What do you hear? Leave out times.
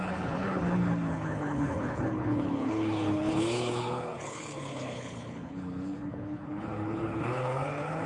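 Historic Porsche 911 rally car's flat-six engine revving up and down several times as it slides round a tight hairpin.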